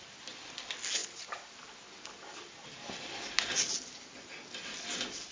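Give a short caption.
Gloved hands handling a vintage compass cutter: soft rustling broken by a few sharp clicks and knocks.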